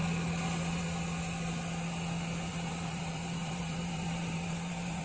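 Fishing boat's inboard diesel engine running steadily under way: a steady low hum with a thin high whine above it over a haze of noise. It stops abruptly near the end.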